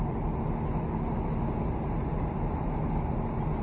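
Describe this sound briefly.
Steady low rumble and hum of a ship's engine machinery mixed with rushing noise during berthing.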